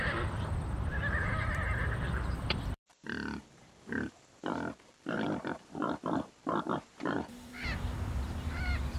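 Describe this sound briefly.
A run of short animal-call clips one after another.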